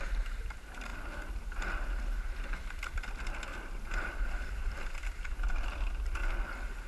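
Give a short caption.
Eight-oared rowing shell underway at race pace.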